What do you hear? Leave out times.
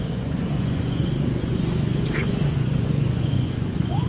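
Steady pulsing chirr of insects over a low background hum, with a few faint clicks and a couple of short chirps.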